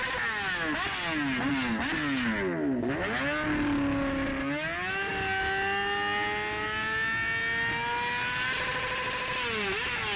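Sport motorcycle engine revved hard while standing still. It gives quick rising and falling throttle blips, then is held at high revs for about four seconds, then blipped again.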